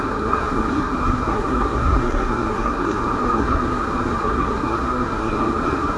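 Steady outdoor background noise from an eagle nest-cam microphone: a hiss with a faint electrical hum and a low rumble, and two soft thumps about a second and two seconds in.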